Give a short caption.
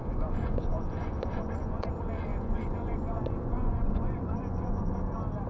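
Low, steady rumble of a car's engine and tyres heard inside the cabin while driving.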